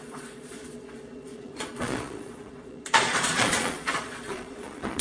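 A metal sheet pan being slid into a kitchen oven: a scraping clatter of pan and oven rack from about three seconds in, then a sharp knock near the end. A steady low hum runs underneath.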